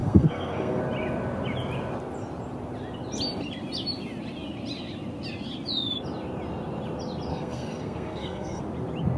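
Small songbirds chirping and calling: many short, high chirps and quick down-slurred whistles, scattered and overlapping, with a few louder notes near the middle.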